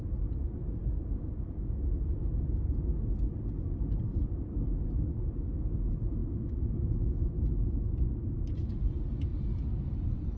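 Steady low rumble of a car heard from inside its cabin, with a hiss in the higher range coming in about eight seconds in.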